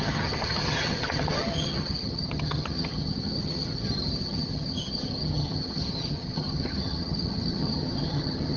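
Crickets trilling in one steady high-pitched drone, with a few faint clicks about a second and a half and two and a half seconds in.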